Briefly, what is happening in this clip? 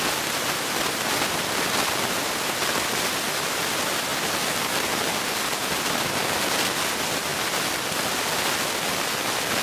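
Steady, even hiss like static, with no separate sounds standing out.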